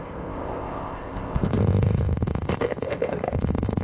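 Tyre and road noise heard inside the cabin of an electric Tesla Model S as it accelerates on the highway, a steady rumble growing louder with no engine sound. From about one and a half seconds in, a fast run of clicks sits over it.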